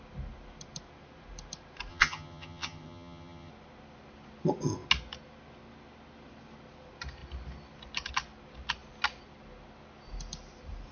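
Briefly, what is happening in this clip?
Computer keyboard keys and mouse buttons clicking now and then, in small irregular clusters, as shortcuts are pressed and vertices are selected and moved.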